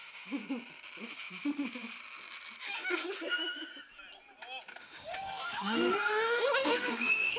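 People's voices and laughter over a steady hiss, getting louder and more excited over the last two seconds with sliding, high-pitched voices.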